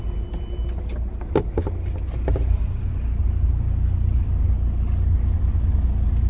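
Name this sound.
car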